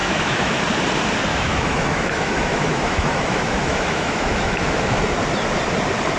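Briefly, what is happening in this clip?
Steady rush of a swollen, flowing river.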